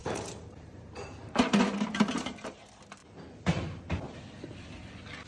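Large aluminium cooking pot clanking and knocking as it is set on an oven peel and slid into a stone oven: a burst of metal clatter with a brief ringing about one and a half seconds in, then a single sharp knock about three and a half seconds in.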